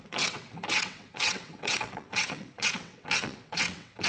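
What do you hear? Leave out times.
Hand ratchet wrench with a socket tightening a vertical clamp bolt.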